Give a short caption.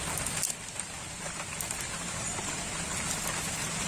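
Raw prawns being peeled by hand over a bowl of water.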